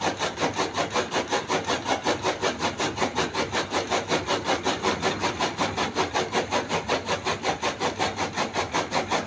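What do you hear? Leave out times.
Flywheel chaff cutter chopping green fodder as the stalks are fed into its blades.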